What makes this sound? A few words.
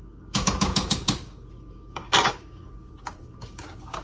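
spoon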